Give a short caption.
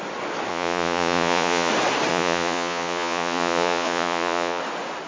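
Sea waves washing against a concrete-block breakwater.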